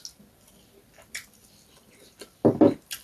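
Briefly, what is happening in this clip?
Close-miked eating by hand: soft wet squishes and small mouth clicks as rice and chicken curry are mixed and chewed.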